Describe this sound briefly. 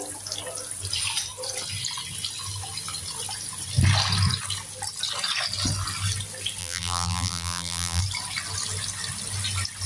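Tap water running into a stainless-steel sink, splashing over fish and a plastic plate as hands rub and rinse them.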